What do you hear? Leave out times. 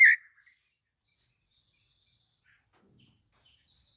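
Young white-rumped shama (murai batu), just out of its speckled juvenile plumage, singing: a quickening run of sharp repeated notes runs into a loud warbled phrase.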